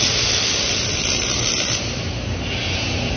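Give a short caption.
Steady hiss of a short-circuit MIG welding arc (Miller RMD process) laying a bead on a 36-inch 316L stainless steel pipe.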